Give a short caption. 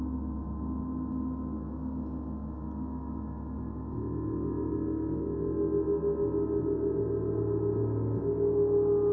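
Large Paiste planetary gong, the Mercury gong, played continuously with a soft mallet.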